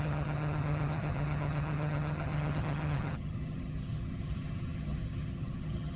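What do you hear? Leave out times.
John Deere 8120 tractor's six-cylinder diesel engine running steadily.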